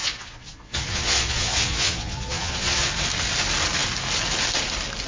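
Packaging rustling and crinkling with many small clicks and knocks as the contents are handled and taken out of a package; it gets louder about half a second in.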